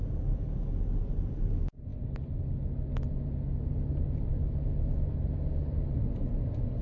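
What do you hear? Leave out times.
Steady road and engine noise of a moving vehicle, a low rumble with a faint hum that slowly rises in pitch and a few light clicks and rattles.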